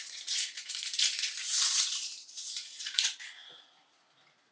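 Thin plastic water bottle crinkling and crackling as it is squeezed while being drunk from, stopping about a second before the end.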